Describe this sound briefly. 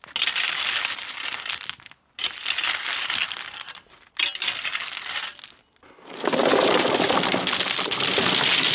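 Stones being tipped out of a wooden wheelbarrow in several rattling pours.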